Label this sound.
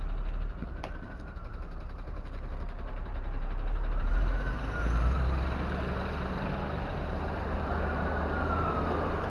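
siren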